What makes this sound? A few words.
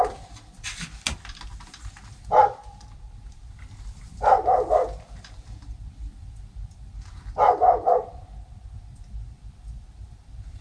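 dog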